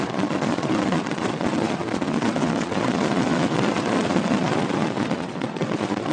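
Finale barrage of aerial fireworks shells bursting in quick succession, merging into a continuous loud rumble with dense crackling from crackle stars. It eases off right at the end.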